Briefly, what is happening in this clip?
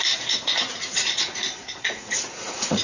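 Metal hand tools clinking and clicking as they are handled during electrical work: irregular sharp clicks, several with a short metallic ring.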